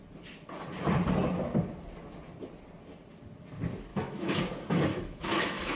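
Kitchen handling sounds: things rustled, moved and set down in bursts, with a sharp knock about four and a half seconds in.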